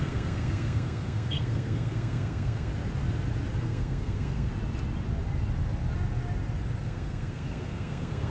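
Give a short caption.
Steady city street traffic: a continuous low rumble of passing vehicles.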